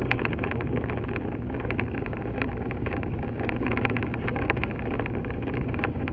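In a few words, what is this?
car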